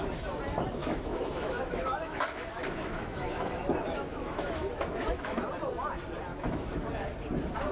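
Candlepin bowling alley ambience: low background chatter of players and spectators, with scattered knocks and clatter from balls and pins. The sharpest knock comes about two and a half seconds in.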